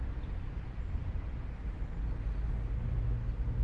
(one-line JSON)
{"title": "all the mornings of the ... - jun 6 2013 thursday 07:13", "date": "2013-06-06 07:13:00", "latitude": "46.56", "longitude": "15.65", "altitude": "285", "timezone": "Europe/Ljubljana"}